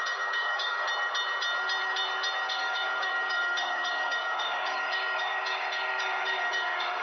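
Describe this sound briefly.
Model railroad locomotive sounds.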